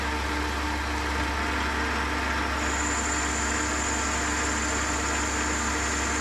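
Chester metal lathe running under power, its spinning chuck and motor giving a steady hum, as the tool takes a final finishing cut on a round bar. A thin high whine joins about three seconds in. Near the end the steady hum stops abruptly and a louder, rougher noise follows.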